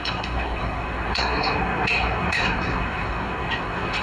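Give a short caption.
Cutlery clinking against plates and a soup bowl at the table, single sharp clinks at irregular intervals.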